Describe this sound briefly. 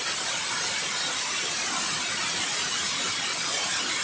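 Steady rush of river water falling over a concrete dam spillway, an even hiss weighted toward the high end.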